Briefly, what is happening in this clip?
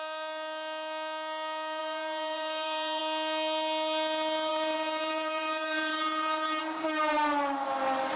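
Express train passing at high speed.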